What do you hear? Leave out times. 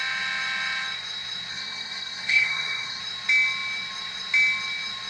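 Sound decoder of an HO-scale BNSF SD40 model diesel locomotive, playing through its small onboard speaker.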